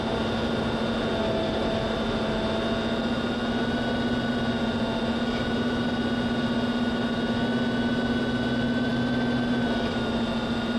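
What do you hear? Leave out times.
Electric motor whine and wind rush picked up by the onboard camera of an FPV model aircraft in flight.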